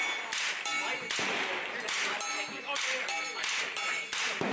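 A string of suppressed 9mm shots from an AR-15 carbine with an integral suppressor, fired in quick succession at about two to three shots a second. Each shot is a sharp crack with a short ring after it, and a metallic tone lingers after some of them.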